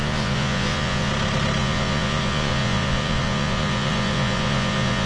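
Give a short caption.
John Deere tractor's diesel engine idling steadily.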